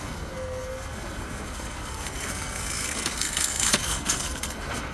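Heavy diesel engines of site machinery and trucks running with a steady low rumble, with a short cluster of sharp knocks and clatter about four seconds in.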